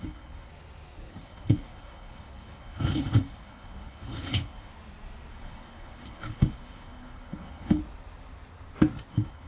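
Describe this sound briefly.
Tire and wheel rim being worked by hand to seat the bead: irregular knocks and thumps of rubber and rim, about a dozen.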